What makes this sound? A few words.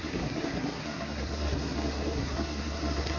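motorcycle engine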